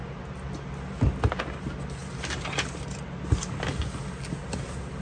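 Hands pressing a tightly bound paperback planner open flat on a tabletop: a few soft knocks and taps, the loudest about a second in and two more near the middle, with light paper handling sounds.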